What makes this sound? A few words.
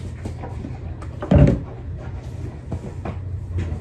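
water tap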